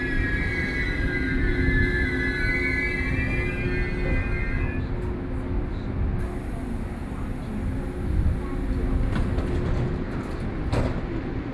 Chiayi Station, Taiwan - In the station platform
In the station platform
Chiayi City, Taiwan, 3 September 2014